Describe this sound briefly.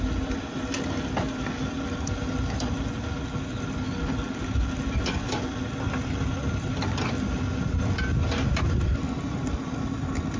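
Wood fire burning in a small homemade stainless-steel tent stove, with scattered sharp crackles and pops over a steady low hum.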